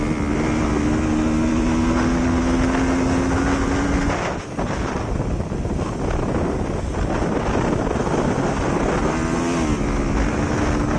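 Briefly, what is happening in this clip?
Kawasaki dirt bike engine racing at full throttle on an ice oval, its pitch climbing slowly as it pulls.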